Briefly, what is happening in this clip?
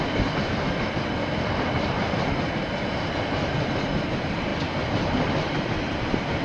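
Freight train of container wagons rolling past, a steady rumble of steel wheels on the rails.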